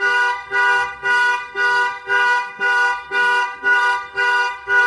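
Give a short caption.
Car alarm sounding through the vehicle's own horn.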